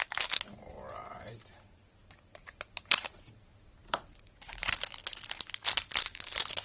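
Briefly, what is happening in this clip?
Small clear plastic zip bags crinkling and rustling as they are handled and pulled open, in two bouts of crackly rustling with small clicks.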